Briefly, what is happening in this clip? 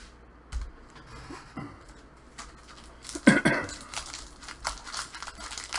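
A trading card pack's wrapper crinkling and tearing open in the hands.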